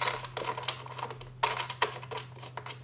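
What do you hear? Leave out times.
Metal and plastic office-chair parts being handled and fitted together: three bursts of clicking, rattling and scraping as the backrest bracket is lined up on the seat mechanism for its screws, over a steady low hum.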